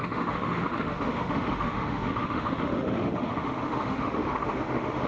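Shvetsov ASh-82T fourteen-cylinder radial engine of an Ilyushin Il-14 running steadily at idle, heard from the other side of the aircraft.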